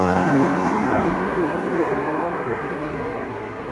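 Cessna 208B Grand Caravan's single PT6A turboprop engine and propeller going past and moving away: the propeller's hum fades out about one and a half seconds in, leaving a rushing engine noise that keeps growing fainter.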